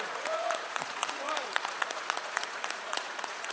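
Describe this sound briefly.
A large audience applauding steadily and at length, with the dense clatter of many hands clapping and no break.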